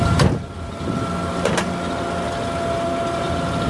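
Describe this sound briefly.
Yale Veracitor 60VX forklift's engine idling, with a steady high whine over the low running sound.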